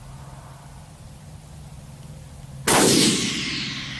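A 6mm Creedmoor bolt-action rifle fires a single shot near the end, a sudden loud report whose echo rolls away over about a second.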